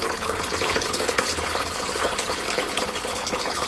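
Hibiscus (sorrel) drink poured from a plastic jug through a fine mesh sieve into a plastic bowl: a steady, soft trickle of liquid.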